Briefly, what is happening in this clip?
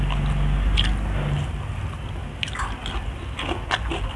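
Close-up chewing of fried tilapia and rice.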